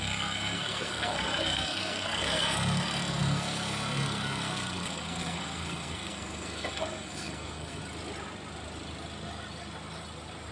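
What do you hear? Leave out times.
Heli forklift engine running steadily as the truck carries a load of sawn wooden slabs.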